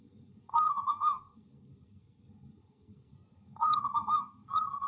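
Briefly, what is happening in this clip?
Zebra dove (perkutut) cooing, clear 'crystal' voice.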